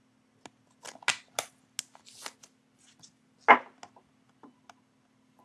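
Trading cards being handled, with scattered light rustles and clicks as the cards slide and tap against one another and a sharper snap about three and a half seconds in.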